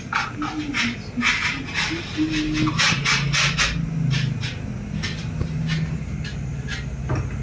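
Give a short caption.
Scattered light clicks and knocks of kitchen items being handled at the counter, over a low steady hum.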